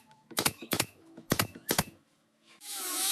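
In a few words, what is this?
power tools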